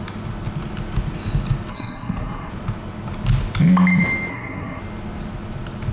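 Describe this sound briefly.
Scattered computer keyboard and mouse clicks over a low hum.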